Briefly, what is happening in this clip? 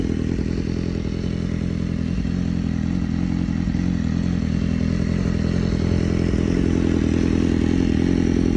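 BMW S1000R's inline-four engine through an Akrapovic exhaust, idling steadily.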